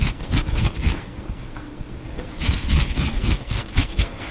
Itching Skin
A person itching/scratching their skin.
Scratching-skin, Skin, OWI, Itching-skin, Itchy, itching